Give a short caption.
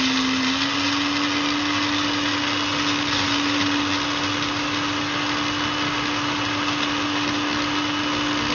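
Countertop blender with a glass jar running, crushing Oreo cookie wafers into crumbs.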